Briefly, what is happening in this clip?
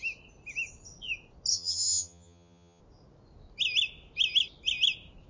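Songbirds singing: short, high chirping phrases that come and go with pauses between them.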